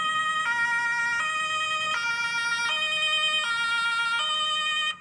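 Two-tone German emergency siren (Martinshorn) of a Rosenbauer Panther 8x8 airport crash tender, switching between its two notes about every three-quarters of a second. It cuts off abruptly near the end.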